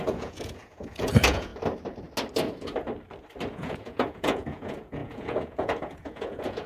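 Hailstones pelting the van's roof and windshield, heard from inside the cab: irregular sharp ticks and knocks several times a second, with one louder knock about a second in.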